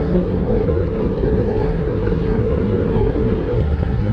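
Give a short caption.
A 1000cc inline-four superbike engine under way, its pitch climbing slowly as it pulls and dropping back several times.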